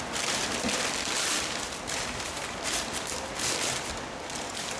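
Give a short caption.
Packing paper crinkling and rustling as wrapped items are pulled out of a cardboard box and unwrapped, in irregular crackly bursts.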